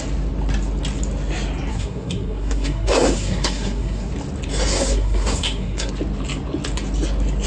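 Close-up eating sounds: chewing and squishing of rice and mutton curry eaten by hand, with small wet clicks from mouths and fingers in the food.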